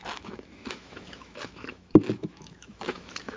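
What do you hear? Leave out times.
Close-miked crunching and chewing as a person bites into wafer cake cones filled with ice cream, a steady run of crisp crunches with a few louder bites and wet mouth sounds between them.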